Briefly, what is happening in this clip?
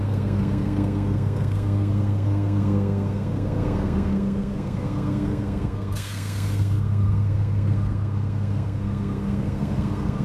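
Mack E7 12.0-litre straight-six diesel of a 2001 Mack RD688SX dump truck idling steadily.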